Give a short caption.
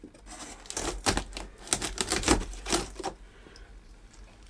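Clear plastic packing tape being peeled off a cardboard box and crumpled in the hands.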